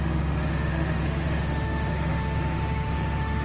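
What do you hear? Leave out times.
Tractor engine running steadily, heard from inside the cab, with a steady high-pitched whine on top.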